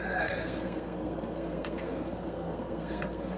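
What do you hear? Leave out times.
Raw chicken strips squishing softly as bare hands toss them in dry blackening seasoning inside a plastic container, over a steady low hum.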